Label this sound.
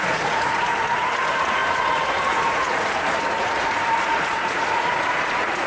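applause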